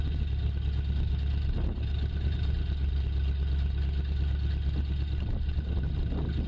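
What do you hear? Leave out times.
The Chevrolet 427 cubic-inch gas V8 of a 1979 Chevrolet C60 grain truck runs steadily with the PTO engaged, driving the hydraulic hoist that raises the dump bed.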